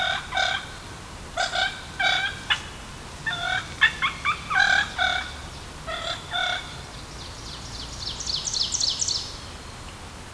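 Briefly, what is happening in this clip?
Wild turkeys calling close by: a quick run of short calls.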